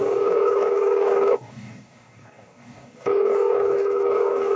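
Telephone ringing twice: two rings of about a second and a half each, with a pause of about the same length between them.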